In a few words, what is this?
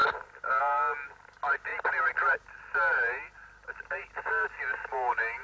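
radio voice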